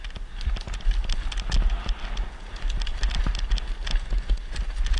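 Mountain bike descending a rough dirt trail at speed: dense, irregular rattling and knocking of the bike over the ground, with a hard knock a little under two seconds in, over a constant low rumble of wind on the microphone.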